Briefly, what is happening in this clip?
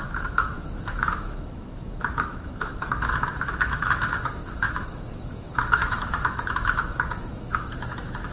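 Typing on a computer keyboard.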